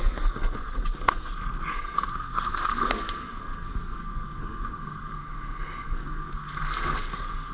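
Largemouth bass striking and thrashing at the water's surface beside a kayak, with sharper splashes about three and seven seconds in. A low rumble is loudest at the start.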